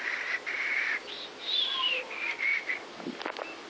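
A few short, high whistle-like notes and one falling note, then a couple of sharp knocks near the end.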